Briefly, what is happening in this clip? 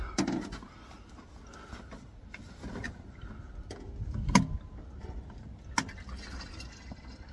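Scattered light clicks, knocks and scraping as a portable diesel heater and its fittings are handled and hooked up, with no steady running sound from the heater.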